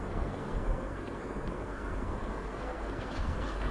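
Low, steady rumble of handling noise as the phone camera is moved about, with a few faint light ticks.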